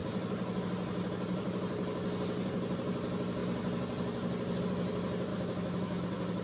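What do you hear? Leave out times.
A motor running steadily: a constant low hum with a fixed pitch and a hiss above it, unchanging throughout.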